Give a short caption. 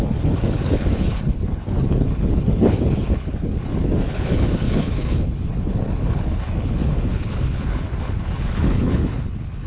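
Wind rushing over the camera microphone at skiing speed, a constant heavy rumble.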